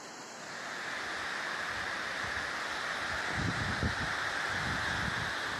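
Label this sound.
waterfall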